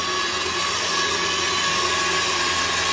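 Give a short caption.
Kubota M6040SU tractor's diesel engine running steadily under load while its rear rotary tiller churns through wet mud.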